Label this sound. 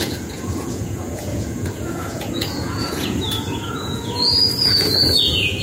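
bird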